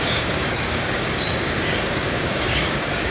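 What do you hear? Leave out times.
Steady rain falling on a wooden deck, with faint short rustling and nibbling as a Pacific black duck preens its wet feathers.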